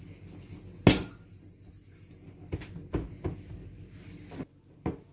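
Metal wire whisk knocking against a glass mixing bowl while stirring a stiff donut dough: about six sharp clinks at uneven intervals, the loudest about a second in.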